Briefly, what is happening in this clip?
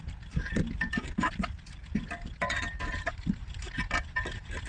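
Homemade steel pole-climbing shoes clanking against a concrete pole as they are stepped up it: irregular metallic clinks and knocks, many with a brief ring, over a steady low rumble.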